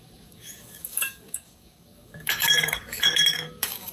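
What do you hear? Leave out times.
A metal spoon clinking and scraping against a stainless-steel bowl as chopped nuts and garlic are tipped onto chili flakes.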